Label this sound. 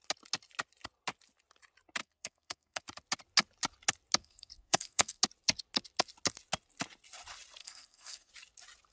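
ice chipping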